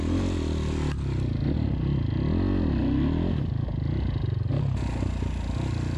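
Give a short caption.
Enduro dirt bike's engine heard close up from the rider's position while riding a trail, its revs rising and falling with the throttle.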